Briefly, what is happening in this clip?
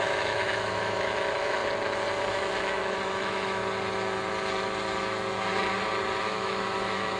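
A powered sprayer's motor running steadily.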